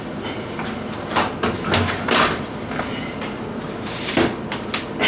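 A few scattered light knocks and clicks, about five over several seconds, over low kitchen room noise.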